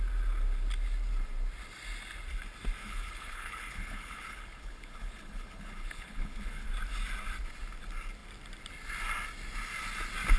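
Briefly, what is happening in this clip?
Snow hissing and scraping under the camera wearer's edges while riding down a piste, swelling and fading with each turn.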